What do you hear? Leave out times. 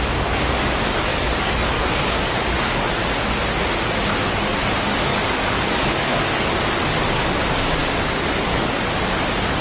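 Water pouring down a sewer waterfall, a steady, even rushing that does not let up.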